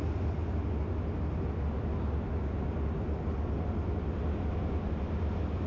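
Diesel locomotive standing at the platform with its engine idling: a steady, low rumble.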